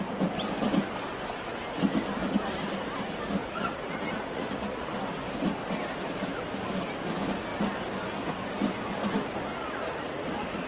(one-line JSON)
{"title": "Zürich, Bellevue, Schweiz - Umzug", "date": "2005-04-18 17:29:00", "description": "Die Zünfte treffen bei dem Sechseläuteplatz ein. Volk, Blechmusik, Trommel\nSechseläuten ist ein Feuerbrauch und Frühlingsfest in Zürich, das jährlich Mitte oder Ende April stattfindet. Im Mittelpunkt des Feuerbrauchs steht der Böögg, ein mit Holzwolle und Knallkörpern gefüllter künstlicher Schneemann, der den Winter symbolisiert.", "latitude": "47.37", "longitude": "8.55", "altitude": "409", "timezone": "Europe/Zurich"}